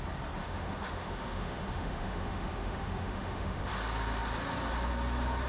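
Inside a BR Class 142 Pacer railbus: its Leyland TL11 diesel engine running steadily at first, then opening up about three and a half seconds in as the unit accelerates away from a station, the engine note beginning to rise.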